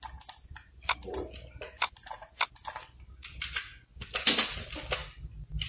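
Typing on a computer keyboard: a string of irregular key clicks, with a louder quick run of keystrokes about four and a half seconds in.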